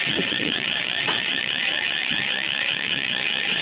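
A loud, continuous alarm, high and steady in pitch with a fast, even warble, cutting off abruptly near the end.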